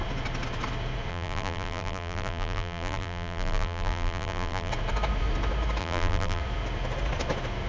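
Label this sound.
wheel loader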